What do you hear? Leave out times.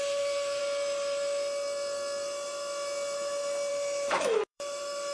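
Small battery-powered DC motor of a toy drilling rig whining at a steady high pitch.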